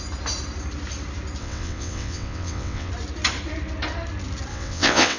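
A vehicle engine idling steadily, with a few scattered knocks and a louder, brief burst of noise about four and a half seconds in.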